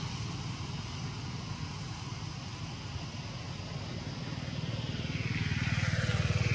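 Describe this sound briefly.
Motor vehicles passing by.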